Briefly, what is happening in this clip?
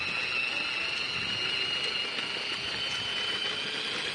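Battery-powered ride-on toy car driving along.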